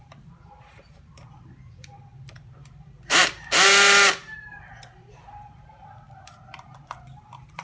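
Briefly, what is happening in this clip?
Cordless Makita drill run in short bursts, drilling mounting holes into a wall. The bursts come in several small groups.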